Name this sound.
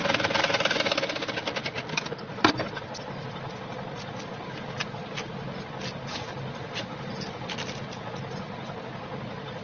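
sewing machine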